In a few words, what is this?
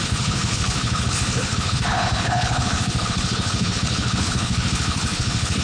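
engine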